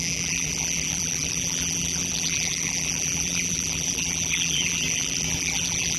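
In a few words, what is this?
bird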